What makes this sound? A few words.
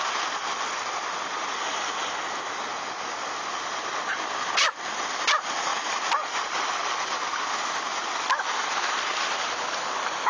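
dog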